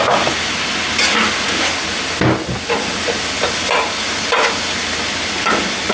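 Ground beef, diced carrots and onions sizzling in a cast-iron skillet while a slotted metal spatula stirs them, scraping and tapping against the pan about a dozen times. One heavier knock comes about two seconds in.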